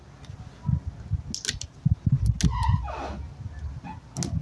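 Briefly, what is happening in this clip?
Black plastic headlight protection grille for a Land Rover Freelander being handled and worked at by hand: irregular sharp plastic clicks and rattles over low handling noise.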